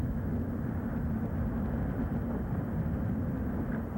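Hurricane-force wind blowing hard over a camcorder microphone: a steady, dense low rumble with no letup.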